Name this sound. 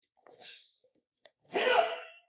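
shout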